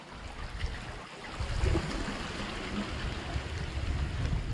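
Seawater washing and rushing among shoreline rocks, a steady hiss with a low rumble that grows from about two seconds in.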